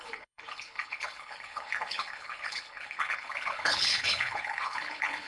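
Raw banana slices deep-frying in hot oil, hissing and crackling hard as spoonfuls of salted water hit the oil and spatter. There is a louder burst about three and a half seconds in.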